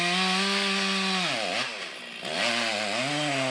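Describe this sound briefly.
Large Stihl two-stroke chainsaw cutting into a tree trunk at full throttle while the felling notch is cut, the engine dropping back toward idle and revving up again several times between cuts.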